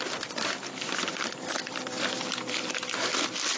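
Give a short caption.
Brown kraft packing paper crinkling and rustling with many quick crackles as it is pulled off a cardboard shipping tube.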